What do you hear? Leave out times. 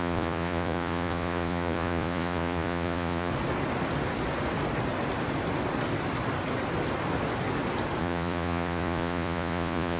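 Steady rain falling on leafy garden plants and wet, puddled ground, an even noise that does not change.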